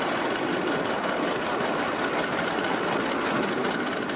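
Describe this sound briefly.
5-inch gauge live steam locomotive, a Metre Maid 0-6-2 version of the Sweet Pea design, running along the track with a rapid, steady exhaust beat and clatter of its wheels and motion.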